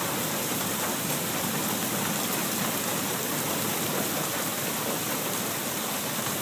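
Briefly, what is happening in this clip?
Steady drenching rain falling, an even hiss.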